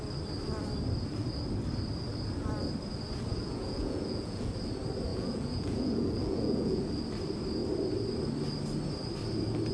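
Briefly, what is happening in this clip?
Steady, high-pitched insect trilling with a slight pulse, over a low, uneven rumbling noise.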